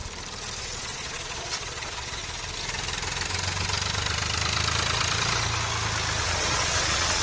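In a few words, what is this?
tractor engine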